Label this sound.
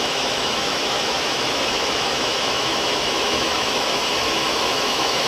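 washing machine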